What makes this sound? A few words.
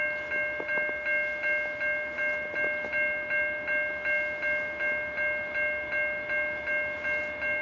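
crossing bell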